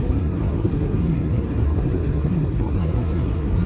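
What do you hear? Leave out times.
Steady cabin noise of an Airbus A319 airliner in flight: a constant low drone of the jet engines and rushing air, with a few steady low hums in it.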